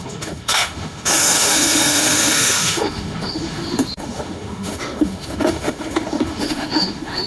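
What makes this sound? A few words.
cordless screwdriver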